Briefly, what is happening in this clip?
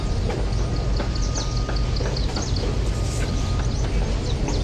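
Water splashing and dripping as a wet cast net is hauled up out of a river hand over hand, a quick irregular patter of drops, over a steady low rumble.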